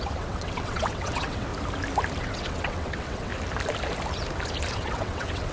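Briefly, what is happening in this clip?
Water trickling and splashing gently, a steady wash dotted with many small scattered drips and splashes, over a low steady rumble.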